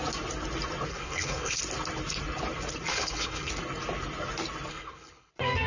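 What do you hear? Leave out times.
Water from a tap running steadily into a sink while a cat drinks from the stream, with a few faint clicks and splashes.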